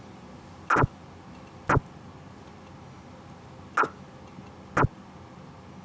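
Five sharp, short clicks, a second or two apart, as chess moves are made on an on-screen board with the mouse.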